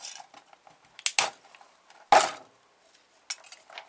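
Hard plastic parts of a hair straightener's housing snapping and clicking as they are pried apart by hand. There are two sharp snaps close together a little over a second in and a louder crack just past two seconds, with lighter clicks and handling noise between.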